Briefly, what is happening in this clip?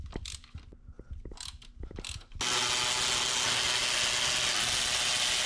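Hand ratchet clicking in slow, irregular strokes while a bolt is backed out.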